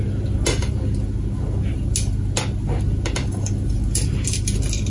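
Scattered light metallic clicks and taps as a 6 mm aluminium tube is worked onto the coax centre wire of an SO239 panel-mount connector, over a steady low hum.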